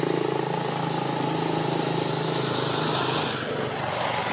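A motor vehicle's engine running steadily, then dying away about three and a half seconds in.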